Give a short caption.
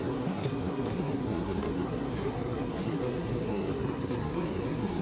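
Steady cabin roar of an Airbus A320-216 on approach with flaps extended, heard from a window seat over the wing: engine and airflow rumble with a steady low hum running through it.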